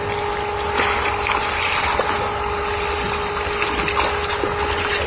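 Bare feet wading through shallow muddy pond water, with small splashes and trickling water, the sharpest splashes about a second in and near the end. A steady faint hum runs underneath.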